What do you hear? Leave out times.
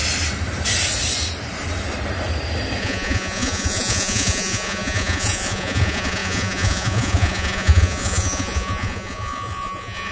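Double-stack intermodal freight train's well cars rolling past with a steady low rumble of steel wheels on rail.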